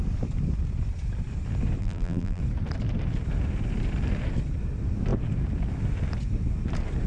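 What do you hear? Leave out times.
Wind buffeting a helmet-mounted camera's microphone on a fast mountain-bike descent, a steady heavy rumble, mixed with scattered clicks and rattles from the bike going over a rough dirt trail.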